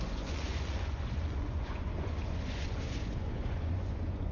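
Wind buffeting the microphone in a heavy, steady rumble, over open sea water washing and splashing at the boat's side.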